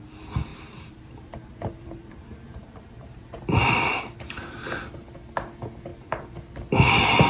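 A man's breathing: two heavy, noisy exhalations, about three and a half seconds in and again about six and a half seconds in, with a few faint clicks in between.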